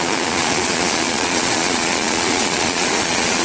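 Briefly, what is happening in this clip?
Steady rush of floodwater pouring through the open gates of a river barrage, the river swollen after heavy rain.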